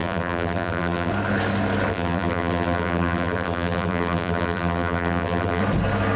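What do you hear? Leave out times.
Irregular knocks and slaps as dough is handled on a steel worktable.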